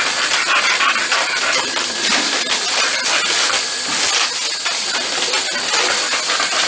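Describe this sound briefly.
American Staffordshire Terrier puppies and their mother moving about on a newspaper-lined floor: a steady rustling and crinkling of paper with many short, sharp clicks, and now and then small puppy whimpers.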